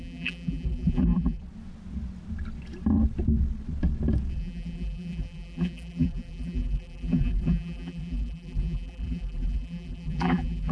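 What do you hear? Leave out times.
Water sloshing and gurgling against a GoPro dome housing at the waterline, heard muffled through the sealed case as a swelling and fading low rumble over a steady low hum. Irregular sharp knocks and clicks of the housing bumping around.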